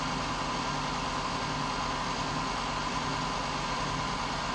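Steady mechanical hum with a faint high whine, unchanging throughout, like a fan or motor running.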